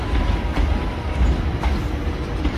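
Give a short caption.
Two coupled GWR Class 387 electric multiple units moving slowly over the station pointwork, with a steady rumble of wheels on rail.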